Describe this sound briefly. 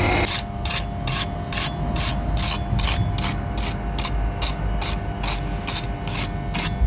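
Hand wire brush scrubbed back and forth over a forged bracelet held on an anvil.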